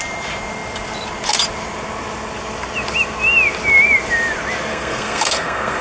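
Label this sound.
camera shutter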